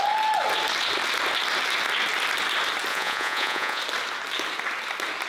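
A roomful of people clapping. One voice calls out briefly in the first second, and the clapping thins out and dies down toward the end.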